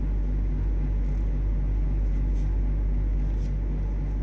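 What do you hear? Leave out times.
A steady low electrical hum.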